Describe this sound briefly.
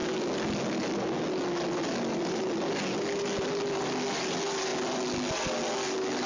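A pack of NASCAR Camping World Truck Series race trucks running at full throttle past the catchfence on a restart, their V8 engines very loud.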